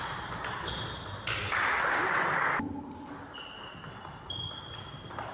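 Table tennis ball clicking off paddles and the table in a fast doubles rally, with one louder burst of noise lasting about a second around one and a half seconds in.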